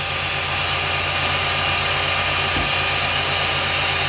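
Creality Ender 6 3D printer running a print: a steady whir from its cooling fans and stepper motors as the print head moves, with one faint low bump near three seconds in.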